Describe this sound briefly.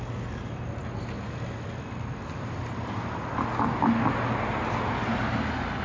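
A car passing on the road alongside.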